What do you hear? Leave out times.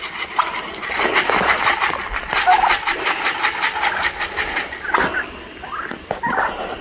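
A flock of white domestic turkeys calling in short, scattered calls as they walk along.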